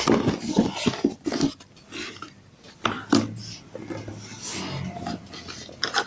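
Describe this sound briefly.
Cardboard laptop box being handled and turned: bursts of scraping and crackling with sharp clicks, in several separate spells with quiet between.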